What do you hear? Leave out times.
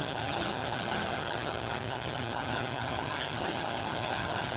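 Caterpillar D6R XL crawler bulldozer's diesel engine working under load as the dozer pushes through trees and brush.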